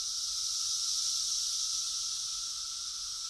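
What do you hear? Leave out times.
Cicadas singing in chorus.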